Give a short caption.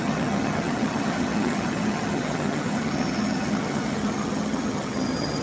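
Korail electric multiple-unit commuter train pulling into the station and braking to a stop, with steady wheel-on-rail noise. Its motor whine falls in pitch as it slows.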